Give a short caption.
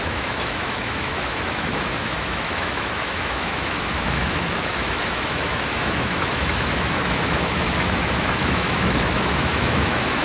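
Heavy rain falling steadily.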